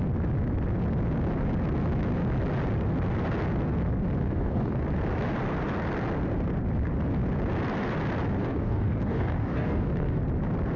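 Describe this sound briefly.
Steady, loud rush of air over the onboard camera's microphone as a Masterline Preacherman RC glider flies.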